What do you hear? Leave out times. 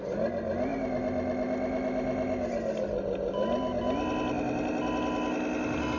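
Simulated diesel truck engine sound played through the Tamiya King Hauler RC truck's ESP32 sound controller, rising and falling in pitch as the throttle is opened and eased off, several times over.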